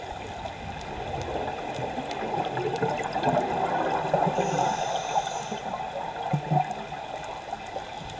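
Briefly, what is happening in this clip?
Scuba breathing heard underwater.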